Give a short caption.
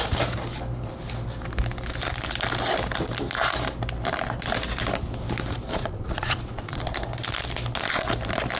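Plastic trading card pack wrappers being torn open and crumpled by hand, in irregular crinkling bursts.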